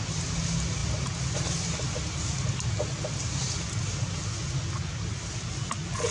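Steady low rumble of wind buffeting the microphone, with a few faint sharp clicks and brief faint chirps near the end.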